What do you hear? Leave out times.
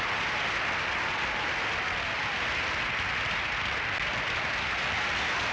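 A large audience applauding, dense and steady.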